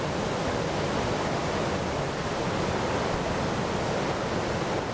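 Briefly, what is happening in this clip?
Fast mountain river rushing through whitewater rapids over boulders: a loud, steady rush of water.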